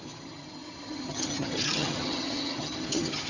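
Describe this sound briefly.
WAFIOS BM6 CNC wire bending and coiling machine running a production cycle.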